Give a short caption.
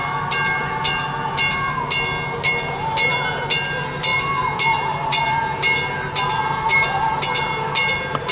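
Chicago and North Western bi-level passenger train rolling slowly up to and past the listener.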